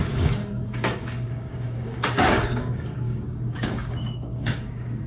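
A few short knocks and clunks, spaced about a second apart, as a Technivorm Moccamaster coffee maker is carried over and set down on a kitchen counter. A low steady hum runs underneath.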